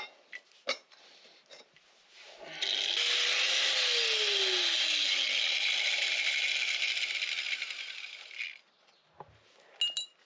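Corded angle grinder cutting through a steel bar: the disc runs loud and steady for about six seconds, starting about two and a half seconds in and stopping about eight and a half seconds in. Short metallic clinks from the bar being handled come before and after the cut.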